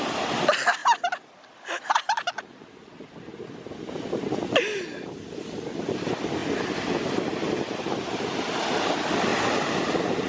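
Ocean surf breaking and washing up the beach, mixed with wind buffeting a microphone that has no windscreen. The rushing dips for a couple of seconds, then builds steadily from about three seconds in.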